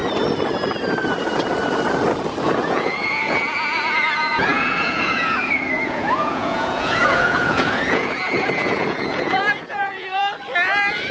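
Several roller-coaster riders screaming and whooping, with long wavering shrieks that overlap, over a steady rushing noise from the ride.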